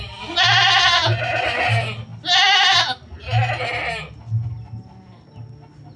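Goat bleating repeatedly in quavering calls as it lies held down with its legs being tied. The bleating stops about four seconds in.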